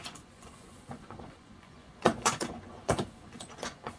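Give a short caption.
Scattered sharp metallic clicks and clinks from handling reloading gear on the bench.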